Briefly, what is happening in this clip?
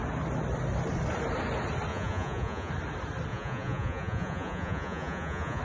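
Street traffic.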